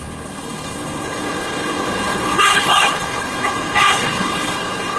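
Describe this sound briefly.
Vehicle horn honking in passing street traffic.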